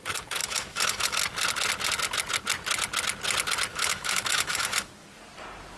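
Typewriter keys struck in quick, uneven runs of sharp clacks, stopping abruptly about five seconds in.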